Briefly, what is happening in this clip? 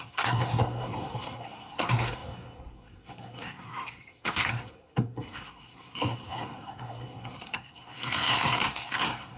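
Ice water sloshing and splashing in a chest freezer as blocks of ice are handled and broken up by hand, with irregular sharp knocks of ice and hammer against ice and the freezer's sides.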